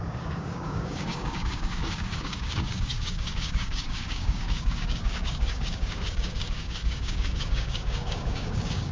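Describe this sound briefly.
Blue scouring sponge rubbed quickly back and forth over the painted metal side panel of a box truck, scrubbing off old lettering glue softened with oven cleaner.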